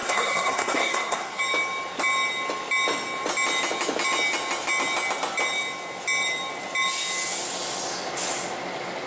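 Diesel switcher locomotive's bell ringing steadily, about two strokes a second, as the locomotive moves in slowly. About seven seconds in the bell stops and a burst of compressed air hisses for about a second and a half.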